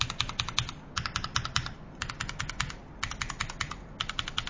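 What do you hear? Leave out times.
Obliterated75 mechanical keyboard with lubed Drop Holy Panda tactile switches, an FR4 plate and GMK Cafe keycaps being typed on, in quick runs of keystrokes separated by short breaks.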